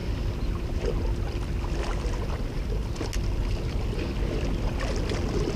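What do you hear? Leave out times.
Wind buffeting the microphone as a low, steady rumble.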